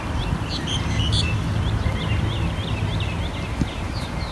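Small birds chirping in a quick, regular series of short calls, about three or four a second, with a few brighter calls about a second in, over a steady low rumble.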